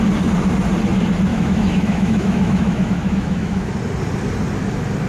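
Diesel railcar engine idling, a steady low hum that eases slightly in level over the second half.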